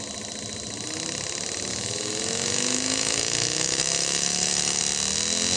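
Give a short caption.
Small brushed DC motor with a fan blade, driven through a homemade 12 V MOSFET speed controller.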